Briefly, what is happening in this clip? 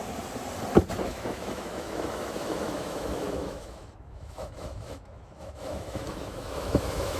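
Snow pusher blade on a hand truck scraping along a concrete walk as it pushes heavy wet snow: a steady rough hiss that gets louder as it comes closer.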